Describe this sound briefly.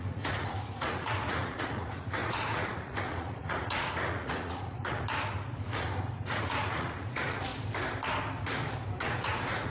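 Table tennis balls fed one after another from a basket in a multiball drill.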